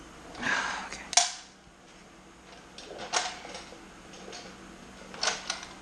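Metal tools and exhaust hardware being handled: a few separate sharp metallic clicks and knocks, the loudest about a second in, over a faint steady hum.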